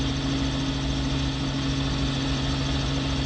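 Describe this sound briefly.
Helicopter engine and main rotor running on the ground, heard close up from a mount on the outside of the aircraft.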